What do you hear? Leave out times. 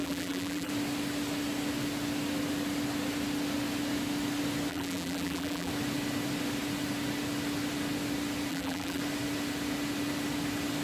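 Steady din of a running bottling line's conveyors and machinery, an even noise with a constant hum under it.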